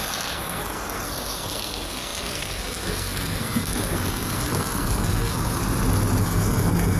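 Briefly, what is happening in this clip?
Steady rain pattering on forest leaves, processed as 8D audio so that it slowly sweeps around the listener.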